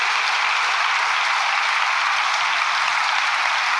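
Members of parliament applauding in a large chamber: steady, dense clapping at an even level.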